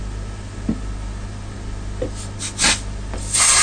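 Aerosol freeze spray hissing from the can's extension straw onto a circuit board. There is a brief spurt near three seconds, then a longer, louder blast from about three and a half seconds. The spray chills components to find a heat-sensitive fault, which is suspected to be a bad capacitor.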